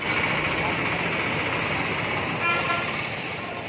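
Street traffic noise with motorcycles passing, and one short vehicle-horn toot about two-thirds of the way through.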